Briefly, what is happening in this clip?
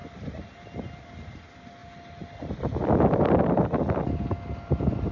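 Hydraulic tail lift on a box truck running its pump as the steel platform is raised and tilted up to level.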